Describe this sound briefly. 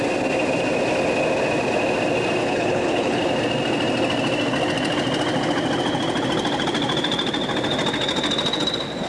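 Class 20 diesel locomotive's English Electric eight-cylinder engine running with a steady high turbocharger whistle over the engine noise.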